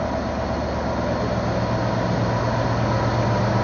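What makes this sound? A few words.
freight train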